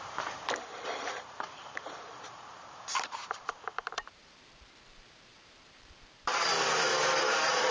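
Knocks and clicks of the camera being handled, then about two-thirds of the way in the DJI F450 quadcopter's four motors and propellers start suddenly and run loudly with a steady whine, spinning up for takeoff.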